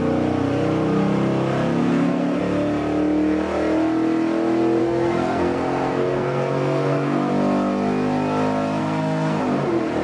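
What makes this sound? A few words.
car engine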